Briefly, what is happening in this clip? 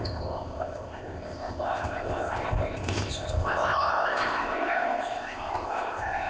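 Volleyball rally in a gymnasium: the ball struck again and again, with players and spectators shouting and cheering at intervals.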